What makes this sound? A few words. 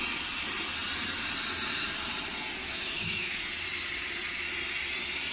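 spray can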